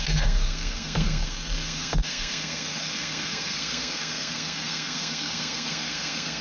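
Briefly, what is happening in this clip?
Tap water running and splashing over a plastic-wrapped pack of frozen milkfish in a stainless steel sink.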